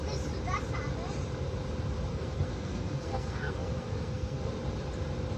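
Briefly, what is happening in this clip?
Outdoor urban background.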